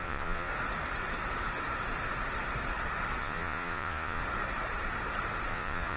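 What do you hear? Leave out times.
Steady rush of a small creek flowing over rocks.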